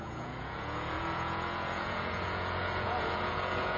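Toyota Land Cruiser 100-series SUV engine working under load in deep snow. Its revs rise over about the first second, then it pulls steadily, growing louder as it approaches.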